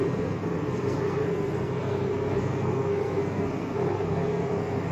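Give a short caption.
A steady machine hum with a constant droning tone, unchanging throughout.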